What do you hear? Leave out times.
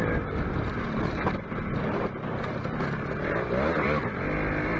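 Suzuki Shogun's single-cylinder two-stroke engine heard on board while riding a dirt track, its pitch rising and falling repeatedly as the throttle is opened and closed.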